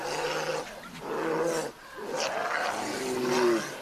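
Polar bears growling at each other in about four drawn-out calls, the last the loudest: rival bears squabbling over scraps of food.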